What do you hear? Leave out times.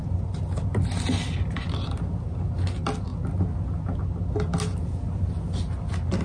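Hands rubbing and pressing paper flat onto a glued wooden panel: light rustling and scattered small clicks, over a steady low hum.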